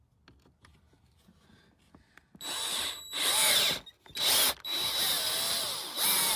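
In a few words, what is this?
drill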